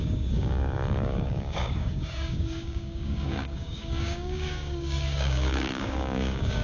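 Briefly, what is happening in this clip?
Radio-controlled model aerobatic airplane flying close by, its motor and propeller rising and falling in pitch again and again as it passes and climbs, over a steady low drone through much of it.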